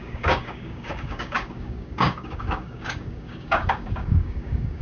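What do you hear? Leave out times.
Household items being handled and moved about: rustling with irregular sharp knocks and clatter as things are picked up and set down.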